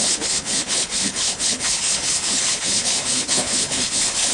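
Faber-Castell Polychromos hard pastel stick scraping across paper in quick back-and-forth strokes, about five strokes a second, as colour is scribbled on.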